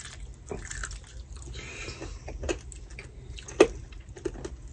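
Eating at the table: a crispy pata (deep-fried pork leg) being torn apart by hand and chewed, with scattered small crackles and clicks and one sharper knock about three-quarters of the way through.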